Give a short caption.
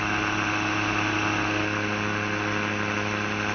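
Gyrocopter's Subaru EA-81 flat-four engine running steadily at cruise, driving the propeller through a reduction gearbox, heard with wind noise from the open cockpit.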